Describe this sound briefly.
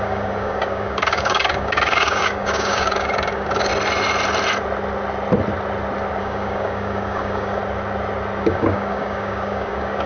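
A few sharp knocks.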